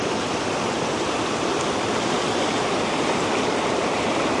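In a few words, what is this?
creek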